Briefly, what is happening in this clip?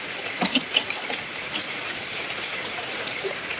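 Light rain: scattered raindrops ticking on hard surfaces over a faint, steady hiss of rain that grows slightly louder.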